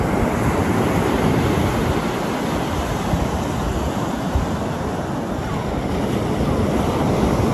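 North Sea surf washing onto a sandy beach in a steady wash of noise, with wind buffeting the microphone.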